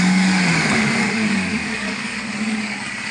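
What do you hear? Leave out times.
Lada Niva engine revving hard under load in repeated surges, the pitch rising and falling again and again as the car pushes through a muddy stream and climbs the bank.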